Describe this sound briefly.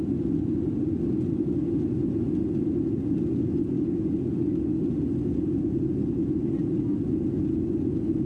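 Steady low rumble of a jet airliner taxiing, heard inside the cabin: engines at taxi power and the airframe rolling along the taxiway, with no change in level.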